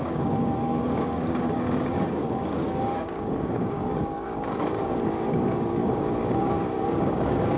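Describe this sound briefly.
Single-cylinder two-stroke engine of a Yamaha TZR / MBK X-Power motorcycle, bored out to 90 cc, running under way at a fairly steady engine speed, with wind noise on the microphone.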